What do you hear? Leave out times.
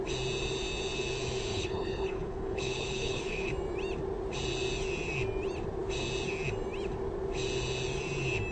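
A stepper motor on a Trinamic StealthChop driver whines in about a dozen short on-off bursts of high stacked tones, some gliding up or down in pitch, over a steady hum. The motor keeps failing to start and stalling at high speed.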